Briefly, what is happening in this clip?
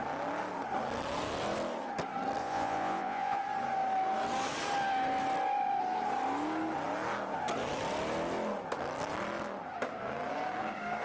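Dodge Charger spinning donuts: the rear tires squeal in a steady, wavering high whine, while the engine is revved up and down underneath.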